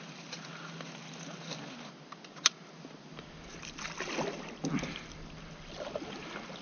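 Water sloshing and splashing around a small boat, with a sharp knock about two and a half seconds in and heavier splashes around four and a half seconds in.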